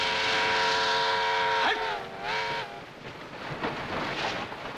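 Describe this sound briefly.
Steam locomotive working with rapid, even exhaust chuffs.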